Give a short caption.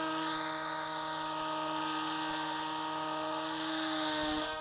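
Electric motor and propeller of an RC flying wing running up at full throttle on a hand launch.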